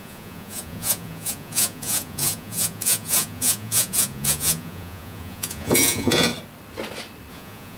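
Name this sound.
sieve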